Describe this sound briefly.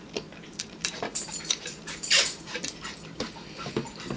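Table eating sounds: scattered sharp clinks of cutlery and dishes against plates and glass, a few of them ringing briefly, among small chewing and handling noises.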